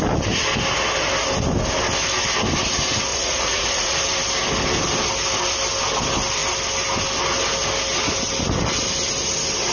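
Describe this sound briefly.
Pet grooming hose dryer running steadily, blowing air through a wet cat's fur with a strong hiss and a faint steady hum beneath.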